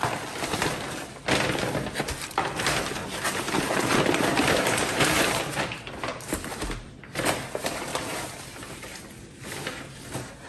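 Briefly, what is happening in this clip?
Paper takeout bag rustling and crinkling as food containers are lifted out of it.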